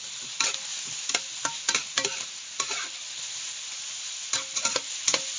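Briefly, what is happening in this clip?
Eggplant chunks sizzling in hot oil in a wok, with a steady hiss. A steel wok spatula clinks and scrapes against the wok now and then as the pieces are stirred.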